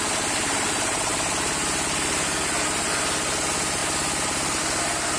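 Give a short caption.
Stationary single-cylinder diesel engine running steadily under load, belt-driving a hammer-mill wood grinder as waste wood and offcuts are fed into its hopper and ground into sawdust.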